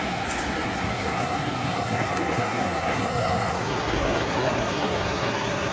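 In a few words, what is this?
river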